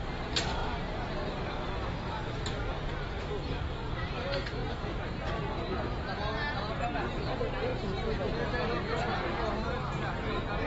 Many old people are lining up to collect rice, Traffic Sound, Temple in the square